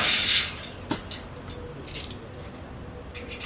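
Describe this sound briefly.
Unpacking of a steel-framed motorcycle shipping crate.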